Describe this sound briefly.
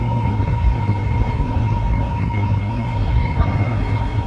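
Steady low hum inside the cabin of a CRH380B high-speed train standing at a platform.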